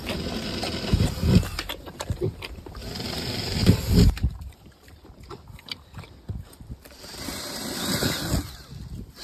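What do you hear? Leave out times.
A Landrace piglet and Juliana pigs slurping milk from a rubber feed pan, snuffling and grunting as they drink.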